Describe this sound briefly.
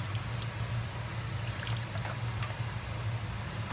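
Shrimp and scallops sizzling and simmering in sauce in a wok, an even hiss with scattered small pops, over a steady low hum.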